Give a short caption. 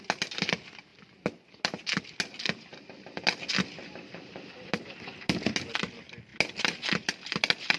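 Rapid, irregular gunfire from several rifles firing at once.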